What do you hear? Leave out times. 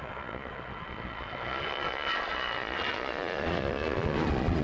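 Airbus A320-214's CFM56 turbofan engines at takeoff thrust as the airliner rolls and lifts off, passing by. Several engine whines drop in pitch as it goes past.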